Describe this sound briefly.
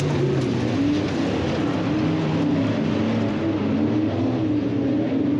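Super stock dirt track race car's V8 engine running hard at racing pace, heard from inside the cockpit. Its pitch rises and falls through the laps over a constant rush of road and wind noise.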